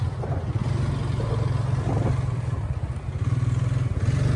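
Engine of a red four-wheeler ATV running steadily as it carries two riders, a low drone with a brief dip about four seconds in.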